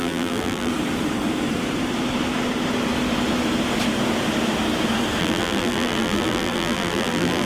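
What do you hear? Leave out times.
Steady hum of a 2007 Doosan Puma 240MC CNC turning center running while its turret traverses on the X and Z axes, the axis moves themselves quiet.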